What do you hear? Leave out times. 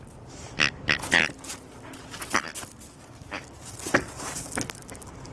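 A dog's squeaky hippo toy being squeezed in its mouth, giving a string of short, irregular squeaks.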